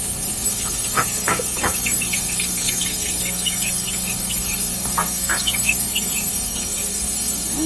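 Small birds chirping and twittering, with several quick falling whistle-like calls in between. Near the end a held low pitched tone begins.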